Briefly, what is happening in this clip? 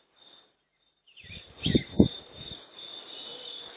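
Outdoor ambience through a doorbell camera's microphone.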